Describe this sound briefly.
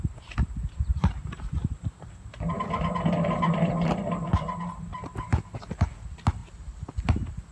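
A basketball bouncing and being dribbled on an outdoor asphalt court, a run of irregular sharp thuds, with a low wind rumble on the microphone.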